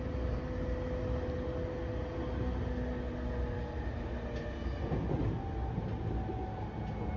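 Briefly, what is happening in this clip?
Running sound inside a JR East E231 series 0 commuter train.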